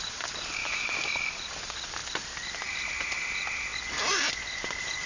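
Night insects or frogs calling: a short high chirp repeating about three times a second and a steady high trill that comes and goes, with scattered faint clicks. A brief louder burst of noise comes about three-quarters of the way through.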